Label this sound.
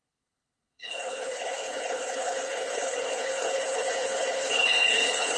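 hydraulic pump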